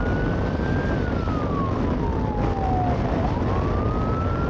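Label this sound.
siren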